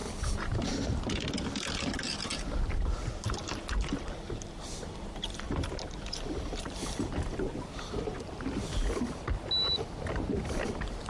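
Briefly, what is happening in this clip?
Water slapping against the hull of a small fishing boat, with scattered small knocks and clicks on board.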